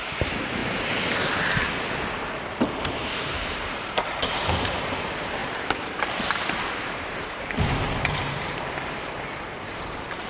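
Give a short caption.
Hockey game play: skates scraping on the playing surface under a string of sharp clacks from sticks and puck.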